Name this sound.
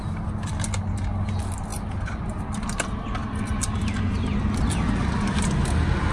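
plastic handling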